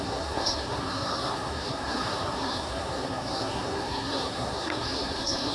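Insects trilling steadily in a high, pulsing band, with a few short, sharp bird chirps, the loudest about four and a half seconds in.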